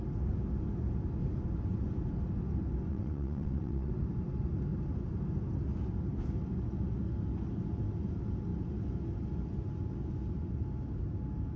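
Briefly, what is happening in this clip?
Steady low rumble of engine and airflow noise inside the cabin of a Boeing 787-9 airliner.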